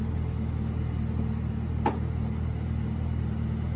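Supercharged 6.2 L LT4 V8 of a 2019 Chevrolet Camaro ZL1 idling steadily with a deep, even rumble. A single sharp click sounds about two seconds in.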